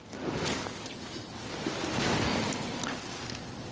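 A metal cook pot being picked up and set onto the pot stands of a small titanium wood-burning stove: rustling handling noise with a few light clicks.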